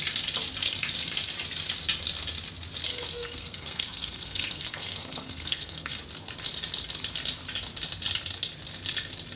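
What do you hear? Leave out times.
Whole snakehead fish sizzling as it fries in shallow oil in an aluminium wok.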